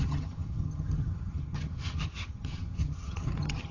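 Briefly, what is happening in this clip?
Irregular clicks and knocks from handling a garment on a heat press, over a steady low hum.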